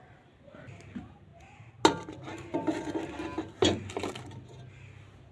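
Knocks and clinks of a wire trivet stand against a large metal cooking pot: two sharp hits, about one and a half and three and a half seconds in, the first with a brief metallic ring.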